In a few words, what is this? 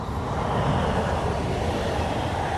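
train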